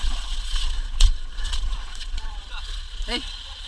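Muddy water sloshing and splashing as obstacle-race runners wade through a mud pit, over a constant low rumble, with one sharp click about a second in.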